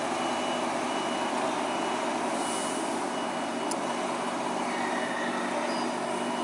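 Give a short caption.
Heavy lorry diesel engines idling, with a truck's reversing alarm beeping evenly at a high pitch throughout.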